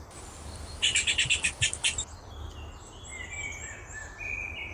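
Birds chirping: a quick run of sharp chirps about a second in, then softer twittering birdsong.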